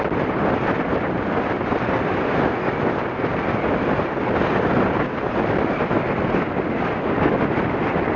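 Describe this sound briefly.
Steady, loud wind buffeting on the microphone of a camera carried on a mountain bike riding along a gravel road, mixed with the rumble of the ride.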